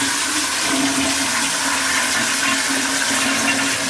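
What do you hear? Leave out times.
Dual-flush toilet with a newly fitted flush valve being flushed.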